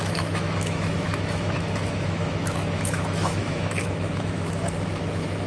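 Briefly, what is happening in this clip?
Close-up chewing and wet mouth sounds of someone eating chicken satay and rice, with small scattered clicks and smacks over a steady low hum.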